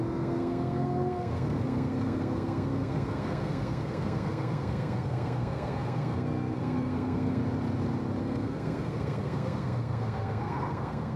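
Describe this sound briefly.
Chevrolet Corvette V8 engine running hard in third gear at about 3,000–4,000 rpm on a race track, its pitch rising several times under acceleration and dropping back as the throttle comes off for corners, heard from inside the cabin.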